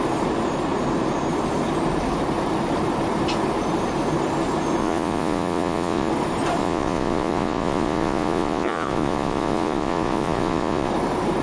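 Steady cabin drone of a 2004 MCI D4500CL coach under way, with its Caterpillar C13 engine and road noise running evenly. A single sharp knock sounds about eight and a half seconds in.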